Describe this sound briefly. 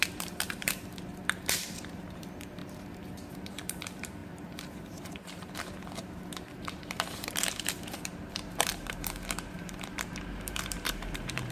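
Mini KitKat's plastic wrapper crinkling and tearing as it is handled and peeled open, a run of sharp crackles, over a faint steady hum.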